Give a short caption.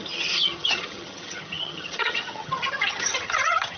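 Bricklaying: a steel trowel scraping and spreading mortar, with bricks set down and tapped into place by a hammer in a run of sharp clinks and knocks.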